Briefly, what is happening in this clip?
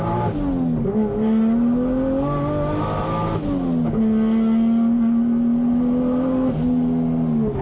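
Toyota 1JZ VVTi 2.5-litre inline-six in a drifting Nissan 240SX S13, heard from inside the cabin. It is revved hard and held at high revs, and its pitch drops sharply several times.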